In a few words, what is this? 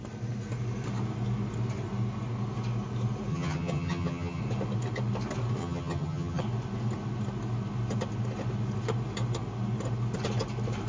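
air conditioner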